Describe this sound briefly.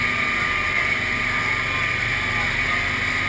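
Amphibious truck running steadily while afloat, its engine and the water rushing along the hull making a continuous, unchanging noise.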